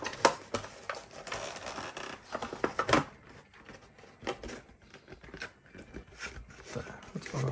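Clear plastic blister packaging of a Pokémon card collection being pried and pulled apart by hand: crinkling and crackling with sharp clicks, loudest at the start and about two and a half seconds in, quieter in the middle and busier again near the end.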